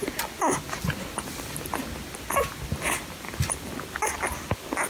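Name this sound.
puppy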